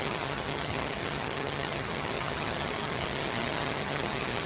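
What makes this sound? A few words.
noise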